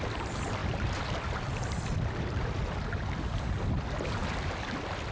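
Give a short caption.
Wind rumbling on the microphone over small wind-driven waves lapping against a rocky lake shore: a steady rushing with a few faint ticks and splashes.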